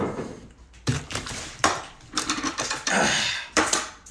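A large container of mayonnaise being dumped out in a thick pour: a run of irregular wet splats and clunks, roughly one every half second to a second.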